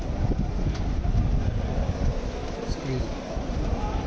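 Automatic document feeder of a Kyocera TASKalfa copier running, pulling sheets through one after another, about one page a second, as it scans originals.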